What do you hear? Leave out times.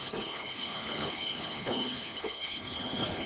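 i-scrub 21b cordless mini scrubber running, its twin rotating brush heads scrubbing a tile floor, with a steady high motor whine.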